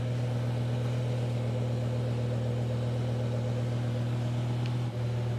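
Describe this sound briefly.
BMW E60 M5's S85 V10 engine idling steadily, heard from behind at its quad exhausts.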